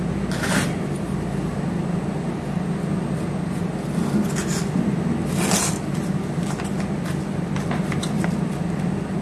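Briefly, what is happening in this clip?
Small wooden pieces handled and a pencil marking the center on one: a few brief scratchy, rustling handling sounds and faint ticks over a steady low hum.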